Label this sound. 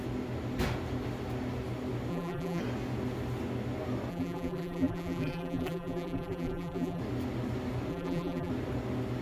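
mechanical hum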